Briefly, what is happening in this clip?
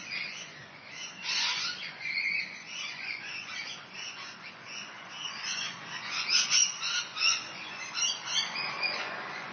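Parrots chirping: many short, high chirps and calls in quick succession.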